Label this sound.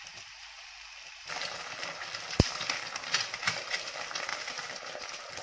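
frying eggs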